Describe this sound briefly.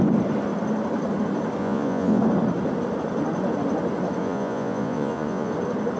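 Motorcycle engine running as the bike rides slowly.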